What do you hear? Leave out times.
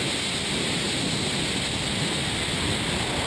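Race car running at speed on a circuit, recorded onboard: a steady mix of engine noise and wind rushing over the microphone, with no clear gear changes or revving.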